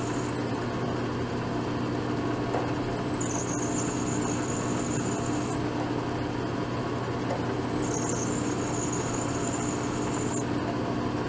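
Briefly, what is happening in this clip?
A milling machine's spindle runs steadily while its drill bit cuts a hole through a metal part.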